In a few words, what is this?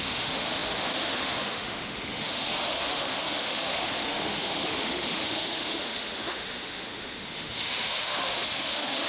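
ocean waves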